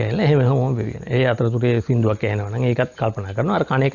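A man speaking Sinhala, with a faint steady high cricket trill behind his voice.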